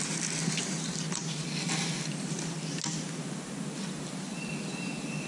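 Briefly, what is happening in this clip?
A hooked bass splashing at the water's surface as it is reeled in. Before that, a low quiet background with two sharp clicks.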